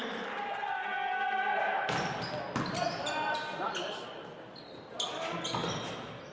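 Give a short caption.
Volleyball being played in a large, echoing gym: sharp smacks of the ball being hit by hands and striking the floor, several times through the rally, under continual shouting from players and spectators.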